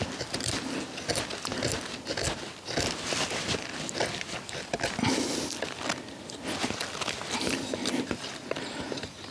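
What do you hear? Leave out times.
Carbon-steel bushcraft knife blade cutting into a split pine stick by hand pressure to carve an L7 notch: irregular crunching cuts and sharp clicks as the wood fibres give way.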